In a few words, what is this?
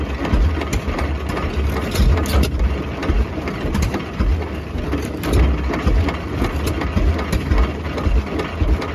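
hit-and-miss engine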